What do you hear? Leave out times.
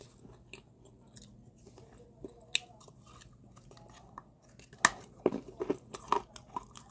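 A person biting and chewing pieces of a baked terracotta clay pot coated in clay paste, with sharp, crisp crunches.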